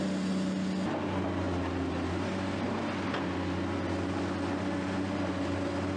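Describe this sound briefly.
Caterpillar 345C excavator's diesel engine running steadily under load, its hydraulics working a demolition grab, with scattered knocks and clatter of rubble and scrap being moved.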